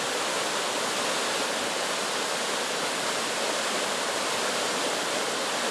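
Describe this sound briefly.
Tall tiered waterfall and the rocky stream below it, a steady rush of falling and cascading water.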